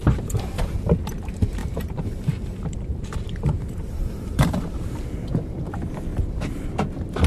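Scattered light knocks and clicks on a fibreglass boat deck as a freshly landed fish is handled and a lure is taken off, over a low background hum. Near the end a much louder small outboard motor running cuts in.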